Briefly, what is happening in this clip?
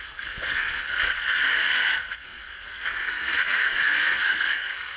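Snowboard edges scraping over packed snow in repeated loud surges as the rider carves turn after turn.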